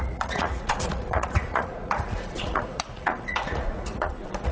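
Table tennis rally: the ball clicking in quick succession off bats and table, a rapid series of sharp knocks, with a few low thuds.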